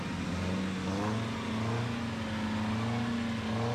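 Engine of an off-road 4x4 stuck in slippery mud, revving up and easing off again and again, its pitch rising and falling about once a second as it strains for traction.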